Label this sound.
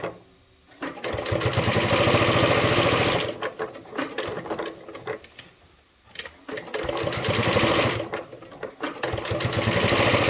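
sewing machine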